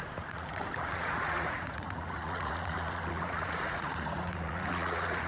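Shallow water sloshing and splashing around a child's legs as he wades, swelling and fading every couple of seconds over a low steady hum.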